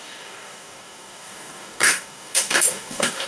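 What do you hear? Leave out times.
Pliers and other hand tools clicking and clattering on a worktop as a flex is stripped.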